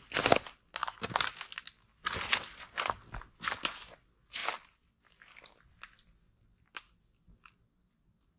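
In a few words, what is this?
footsteps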